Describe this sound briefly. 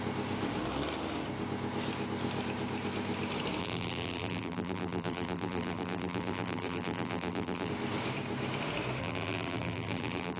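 Detroit Diesel two-stroke V8 fire-truck engines: one idles steadily close by while the other, pulling away, rises and falls in pitch several times as it is driven under throttle.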